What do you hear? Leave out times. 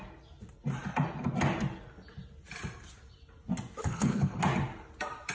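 Wrenches knocking and scraping against a water heater supply-line fitting as it is tightened, with a backup wrench holding the other side: a long run of uneven metallic knocks.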